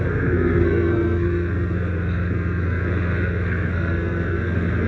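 Steady low engine rumble with an even hiss of water spraying from a fire hose nozzle onto a burned-out car.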